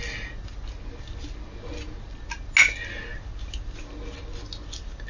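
Pastry brush stroking beaten egg onto a raw pastry pie lid, a faint soft scratching, with one sharp clink of the ceramic egg mug about two and a half seconds in.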